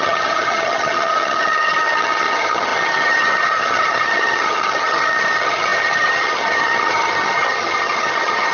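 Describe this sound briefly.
Lock gate drive machinery running as the gates swing open: a steady mechanical whine of several high tones over a constant hiss.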